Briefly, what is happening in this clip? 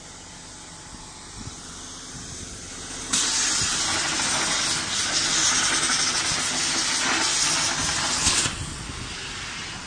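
CNC plasma cutter torch cutting steel sheet: two stretches of loud, steady hiss.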